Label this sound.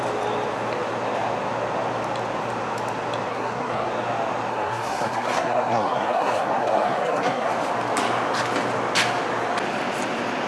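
room noise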